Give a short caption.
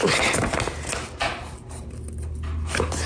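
A sheet of paper rustling and crinkling as it is folded and creased by hand, fingers pressing and sliding along the fold.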